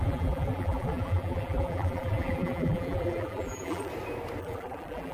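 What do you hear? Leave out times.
Vehicle engine and road rumble heard from inside the cab while driving slowly.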